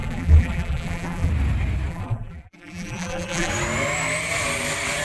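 Hot rod engine running with a steady, deep low rumble, cut off abruptly a little over one and a half seconds in. Then a different engine revs, with a high-pitched whine climbing steadily over the next couple of seconds.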